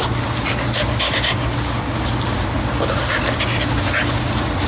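French bulldog panting in short, faint breathy puffs as it wriggles on its back on grass.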